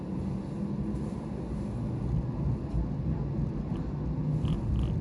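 Light rail car running, heard from inside: a steady rumble with a low motor hum, and a few short clicks near the end.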